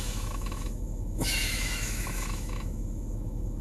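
Steady low rumble heard inside a car cabin, with two stretches of soft hiss, the louder one about one and a half seconds in.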